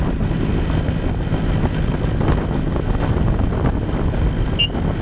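Suzuki X4 motorcycle engine running steadily at road speed, mixed with wind rushing over the handlebar-mounted microphone. A brief high chirp sounds about four and a half seconds in.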